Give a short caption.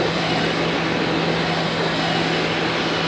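SunJoe SPX-9009-PRO electric pressure washer running, its motor and pump giving a steady hum under the noise of the water jet spraying a metal kitchen-hood baffle filter.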